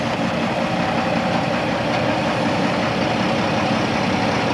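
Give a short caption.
Diesel shunting locomotive engine running steadily, slowly growing louder.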